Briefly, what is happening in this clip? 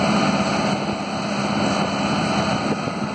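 The Cummins diesel engine of a 1994 Grove TMS-750B hydraulic truck crane running steadily.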